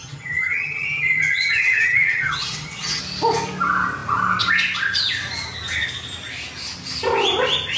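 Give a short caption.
Caged songbirds singing: a long run of varied whistled phrases of rising and falling notes, with short harsh calls mixed in.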